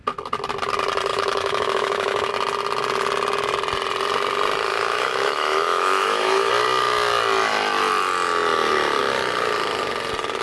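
Plug-in motorcycle exhaust sound simulator on a bicycle, its small speaker playing a recorded motorcycle engine note from a sound card while the rear wheel spins. It switches on about half a second in and runs loud and thin, with little bass, its pitch wavering briefly about two-thirds of the way through.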